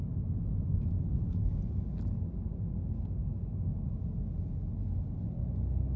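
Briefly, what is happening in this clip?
Car driving on city roads, heard from inside the cabin: a steady low rumble of engine and tyre noise, with a few faint clicks.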